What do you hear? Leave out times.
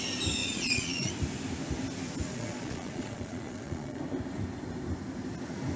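PKP Intercity Pendolino (ED250) electric train coming in and rolling slowly along the platform.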